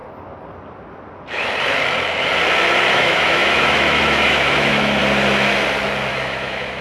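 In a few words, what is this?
rotary hammer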